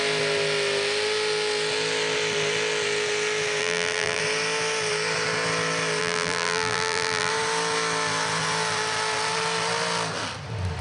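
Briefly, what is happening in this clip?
Mini modified pulling tractor's supercharged engine: a rough idle with one short rev.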